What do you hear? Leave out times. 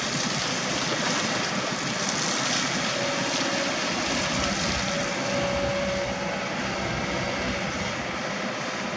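Kobelco SK200 excavator's diesel engine running under load as it digs and swings.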